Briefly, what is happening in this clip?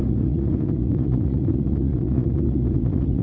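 Steady cabin noise inside a Boeing 737-800 in flight on descent: an even, loud rumble from its CFM56 turbofan engines and the airflow over the fuselage, heaviest in the low range, unchanging throughout.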